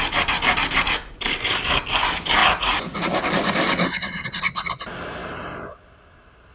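Quarter-inch cast acrylic being hand-sanded on sandpaper, with rapid back-and-forth rasping strokes. Near the end comes a short steady hiss from a handheld torch flaming the acrylic edges, then the sound cuts off abruptly.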